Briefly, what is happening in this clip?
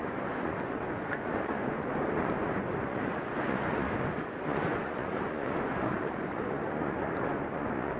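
Wind rushing over a helmet-mounted microphone, mixed with skis sliding over groomed snow during a downhill run: a steady rushing noise.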